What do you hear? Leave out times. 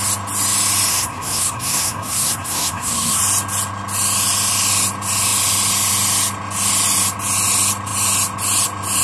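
Siphon-feed airbrush spraying acrylic paint, hissing in many short spurts as the trigger is pulled and released, over the steady hum of its air compressor.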